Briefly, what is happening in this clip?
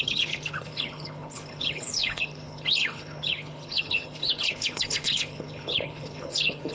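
Many birds chirping and calling together without pause, a dense mix of quick high notes and short falling whistles, over a faint steady low hum.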